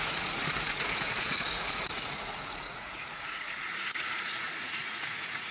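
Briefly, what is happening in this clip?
Vintage Märklin H0 model trains running on pressed-steel M-track: a continuous hissing rattle of metal wheels rolling over the track.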